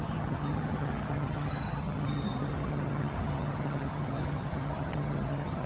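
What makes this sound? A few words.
bird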